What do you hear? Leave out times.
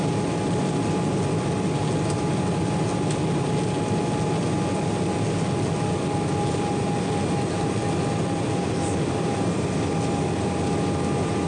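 Embraer 195's CF34-10E turbofan engines at climb power, heard inside the cabin: a steady low roar with a constant high whine over it.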